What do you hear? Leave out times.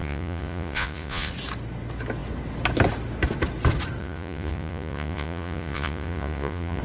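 Clicks, knocks and scrapes of a DeWalt D25871 jackhammer's plastic and metal housing being handled and laid on a wooden workbench, over a steady low hum.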